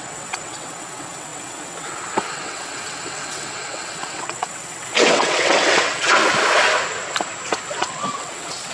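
Water splashing and sloshing as a baby monkey swims and paddles in a pool, starting suddenly about five seconds in and lasting about three seconds, after a quiet stretch of faint steady hiss.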